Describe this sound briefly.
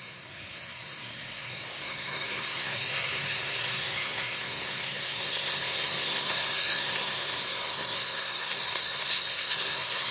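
Marinated chicken pieces sizzling in hot oil in a metal pot.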